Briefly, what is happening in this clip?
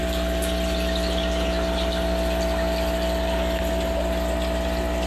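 Aquarium filter pump running: a steady motor hum with water trickling.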